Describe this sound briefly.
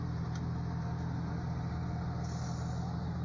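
Off-road race truck's engine idling steadily.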